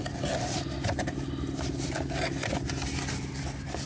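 Cardboard filter box being opened by hand: the flaps scrape and click a few times. A steady low hum runs underneath.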